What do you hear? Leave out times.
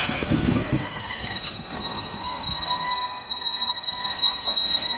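Freight train wagons passing close by, with wheels rumbling and clacking over the rails.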